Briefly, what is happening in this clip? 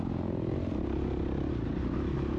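KTM 350 XC-F dirt bike's single-cylinder four-stroke engine running under load as it is ridden hard, the revs rising and falling, with clatter from the bike over rough ground.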